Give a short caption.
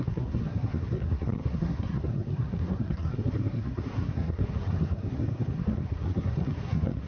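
Honda Cub 125 motorcycle's air-cooled single-cylinder engine and exhaust running steadily while riding, mixed with wind rumbling on the microphone.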